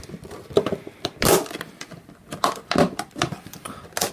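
Plastic packaging of an HDMI cable crinkling and crackling as it is handled and opened, in scattered sharp crackles, the loudest about one and a half seconds in.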